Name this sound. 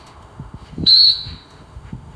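whistle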